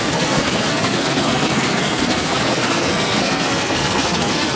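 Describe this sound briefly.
Waterfall: a steady, even rush of falling water that holds the same level throughout.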